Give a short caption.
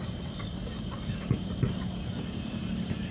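Sharp thuds of a football being struck: two faint ones early.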